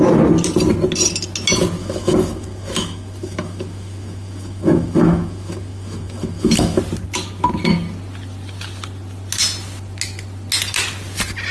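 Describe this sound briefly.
Scattered clicks, clinks and rubbing of metal and glass as a rabbit-style lever corkscrew and its foil cutter are worked on a wine bottle.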